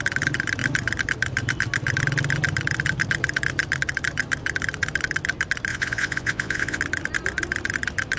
Tehran Province, Tehran, Enghelab, St, Tehran University - BRT 1, Iran - Toy seller